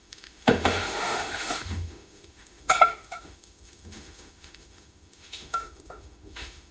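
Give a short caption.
A skillet and spatula handling a kunefe onto a ceramic plate.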